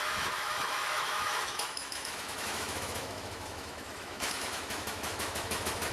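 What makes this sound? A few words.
tractor engine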